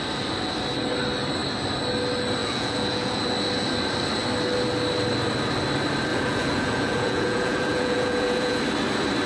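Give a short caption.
Plastic extrusion line for corrugated PVC roofing tiles running: the extruder's electric drive motor and gearbox give a steady machine noise with a constant high whine, and a lower hum that comes and goes.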